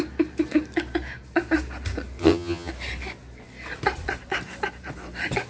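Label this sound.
dog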